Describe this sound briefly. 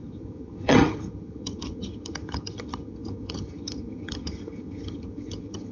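A T10 Torx screwdriver turning small screws to fasten handle scales onto a fixed-blade knife.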